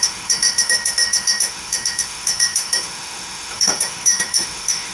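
Teaspoon stirring in a small Turkish tea glass: rapid runs of glassy clinks, pausing about three seconds in and starting again, then a heavier knock about five seconds in.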